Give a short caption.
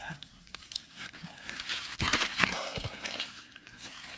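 Water poured from a plastic tub splashing over a flathead catfish in a landing net, in an uneven stream of splashes and trickles.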